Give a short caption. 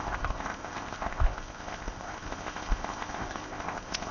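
Chicken curry boiling hard in a pot, its thick sauce bubbling and popping continuously and irregularly, with scattered sharper pops.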